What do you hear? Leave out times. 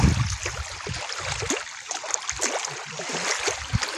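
Water trickling and splashing at the shallow edge of a reservoir, with scattered small knocks.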